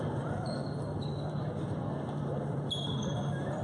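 A basketball dribbled on a gym floor during play, with a sharp bounce or hit about three seconds in, players' sneakers squeaking on the floor, and the echoing chatter of spectators in a large gym.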